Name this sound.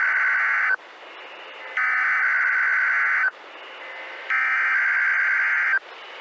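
emergency alert tone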